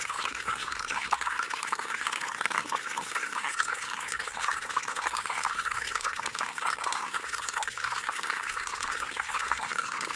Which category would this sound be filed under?
Soundscapes > Nature